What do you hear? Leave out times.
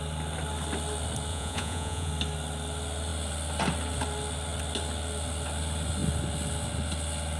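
Hitachi mini excavator's diesel engine running steadily as the machine digs and slews, with a few sharp metallic knocks along the way.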